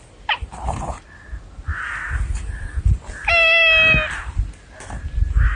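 A cat meowing once, a steady, slightly falling call lasting under a second, about three and a half seconds in.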